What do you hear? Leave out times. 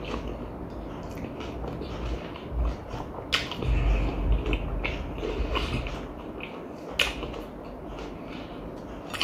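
A person chewing a mouthful of pljeskavica in lepina flatbread, with many short clicks and smacks of the mouth.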